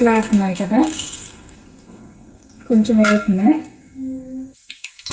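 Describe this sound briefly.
Mustard seeds crackling and popping in hot oil in a nonstick frying pan: a scatter of sharp clicks.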